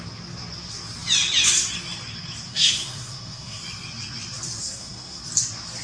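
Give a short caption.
Steady high insect drone with about eight short, high chirping calls, each falling in pitch.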